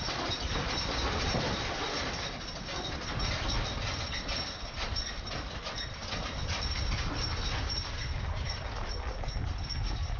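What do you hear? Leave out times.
Empty hay wagon with a steel rack and wooden floor rattling and clanking steadily as a team of draft horses pulls it over a dirt and gravel farmyard, its wheels rumbling along.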